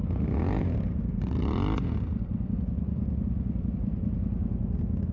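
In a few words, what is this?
ATV engine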